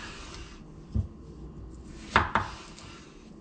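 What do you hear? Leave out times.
Chef's knife cutting a raw potato into wedges and sticks on a wooden cutting board.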